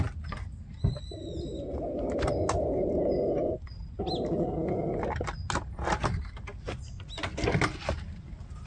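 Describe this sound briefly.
Wooden slats and boards of a chicken coop being handled: scattered knocks and clatter.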